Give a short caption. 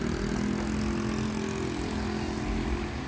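Street traffic.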